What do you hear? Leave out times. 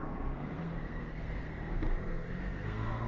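Motorcycle heard from on board.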